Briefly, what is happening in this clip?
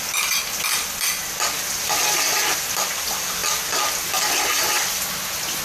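Minced garlic sizzling in melted butter in a steel wok, stirred with a metal ladle that clinks and scrapes against the pan again and again.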